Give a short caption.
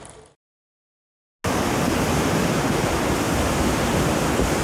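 Sea surf.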